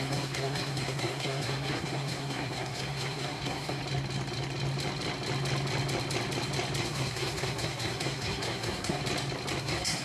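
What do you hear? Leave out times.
Homemade magnet-coupled crankshaft machine running on a small battery-powered electric motor: a steady mechanical whir with a low hum and a rapid fine clatter.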